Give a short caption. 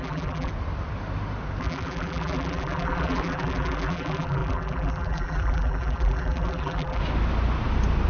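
Urban road traffic: a steady hum of car traffic with vehicles passing, swelling and fading.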